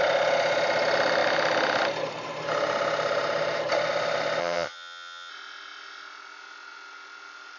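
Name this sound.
drill press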